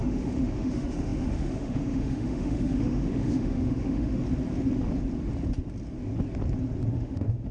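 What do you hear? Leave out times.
Steady wind buffeting on the microphone of a handlebar-mounted GoPro Hero Session, with the rumble of a road bike's tyres rolling on asphalt.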